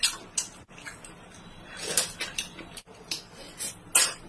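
Close-up eating sounds: a series of short, sharp slurps and clicks as meat is picked out of spicy stir-fried sea snail shells and eaten.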